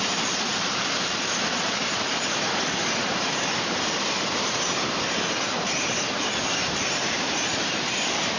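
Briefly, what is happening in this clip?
Ocean surf washing onto the beach: a steady rushing noise.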